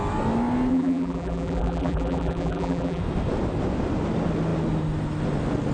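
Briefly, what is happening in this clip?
Honda Hornet motorcycle engine on its stock, quiet exhaust, pulling through the gears.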